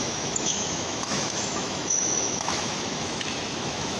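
Badminton rally: a few sharp racket hits on the shuttlecock and brief high squeaks of court shoes, over a steady hiss of hall noise.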